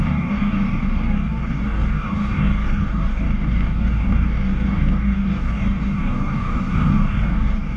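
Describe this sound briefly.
Car engine running and tyres rolling, heard from inside the cabin while driving through a rock road tunnel. A steady low hum with road noise.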